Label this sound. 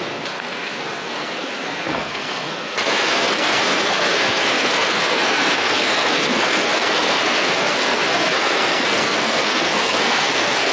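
creek water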